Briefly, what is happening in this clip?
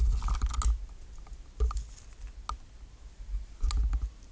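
Close, irregular crinkling and crunching of paper being folded and worked by hand, with knocks and a low rumble from the camera being handled.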